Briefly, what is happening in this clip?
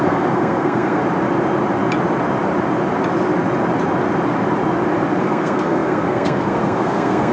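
Steady cabin noise of an Airbus A380 in flight: a constant, even rush of engine and airflow noise, heaviest in the low-mid range, with a few faint light clicks.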